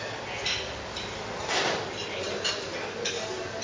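Pub room ambience: a low hum of background voices and faint clinks, broken by one brief, loud clatter a little under two seconds in.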